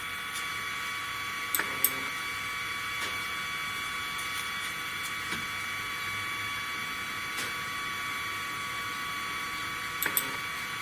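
Steady high-pitched electrical whine from the powered-up 3018 desktop CNC router, its spindle stopped and its stepper motors held energised. A few light clicks come in pairs about one and a half seconds in and again near the end.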